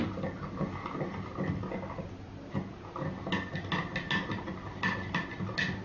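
Spoon stirring salt into water in a drinking glass, clinking against the glass with a faint ring. There is one clink at the start, softer stirring after it, then a quick run of clinks from about three to five and a half seconds in.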